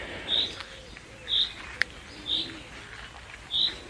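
A bird repeating a single short, high call about once a second, faint against garden background, with one sharp click about halfway through.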